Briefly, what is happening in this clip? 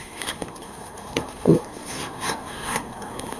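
Peel-off foil lid being pulled open on a mackerel tin.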